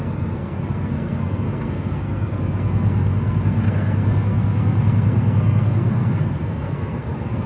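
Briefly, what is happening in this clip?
DAF XF truck's diesel engine running while driving, heard inside the cab as a steady low drone that grows louder for stretches and eases off as the load changes. A few brief clicks come through over it.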